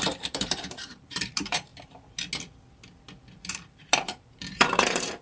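Plastic toy horse figurines clicking and clattering on a wooden dresser top as they are picked up and moved by hand. Rubbing and rustling handling noise mixes in with the clicks.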